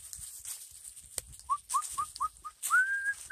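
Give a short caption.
A person whistling to call puppies: a short note, a run of quick short chirps, a rising note.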